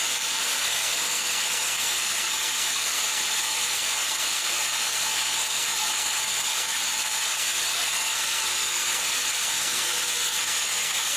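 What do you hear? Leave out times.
Band sawmill running steadily as its blade rips lengthwise through a teak beam.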